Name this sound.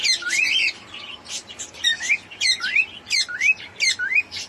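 cockatiel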